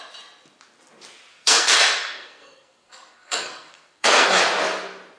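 Metal knocks and clanks as steel welding plates and tools are handled at a bench, each with a short ringing decay. There is a loud clank about two seconds in and a longer clatter about four seconds in.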